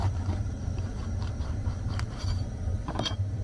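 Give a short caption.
Roasted goat meat being handled and torn apart by hand on a wooden cutting board, with scattered sharp knocks and clicks over a steady low rumble.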